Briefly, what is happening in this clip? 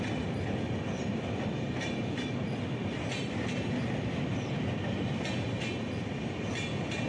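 Passenger train hauled by a WAP7 electric locomotive rolling past, its wheels clicking over the rail joints.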